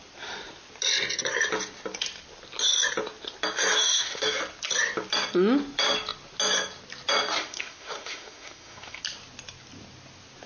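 Metal spoons and forks clinking and scraping against ceramic plates as rice is scooped up, in a run of short, sharp clicks. A brief rising vocal sound comes about five seconds in.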